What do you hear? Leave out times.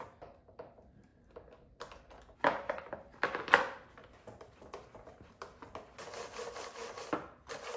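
Handling noise as a cordless chainsaw is unpacked and put together: plastic packaging crinkling and tearing, and hard plastic parts knocking and clicking, in irregular bursts with short pauses.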